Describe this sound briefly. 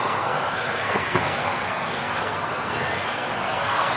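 Several electric RC off-road buggies racing together, their motors giving high whines that rise and fall with the throttle over a steady hiss.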